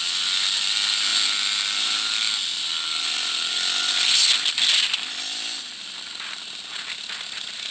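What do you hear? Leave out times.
Dirt bike engines running along a trail, the pitch rising and falling as the throttle opens and closes, under a steady hiss.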